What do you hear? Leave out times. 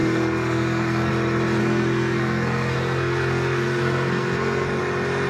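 Car engine held at high revs during a burnout on a wet track.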